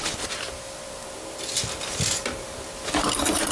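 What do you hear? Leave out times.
Soft kitchen handling noises: for most of the time little more than a faint steady hum.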